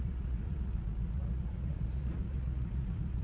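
Steady low rumble of a road vehicle on the move, with traffic and wind noise.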